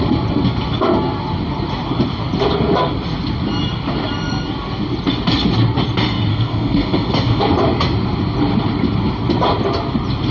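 Passenger train coaches running on the rails, heard from aboard the moving train: a steady rumble of wheels on track with irregular clacks and knocks.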